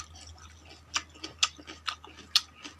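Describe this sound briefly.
Close-miked chewing of a mouthful of rice and vegetables.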